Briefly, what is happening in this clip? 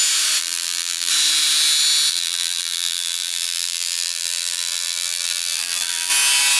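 Angle grinder spinning a homemade cardboard cutting disc pressed against an aluminium tube.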